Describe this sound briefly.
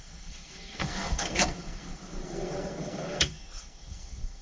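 Wooden under-sink cupboard pull-outs being opened, sliding on their metal drawer runners in short scrapes.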